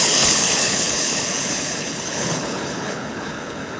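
A long, slow breath out close to a handheld microphone, a hiss that starts sharply and fades gradually over about four seconds: the slow exhale of a timed breathing exercise.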